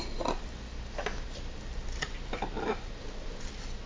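Metal spoon stirring sliced apples in a glass mixing bowl: scattered clinks and scrapes against the glass, with one sharp clink near the end the loudest.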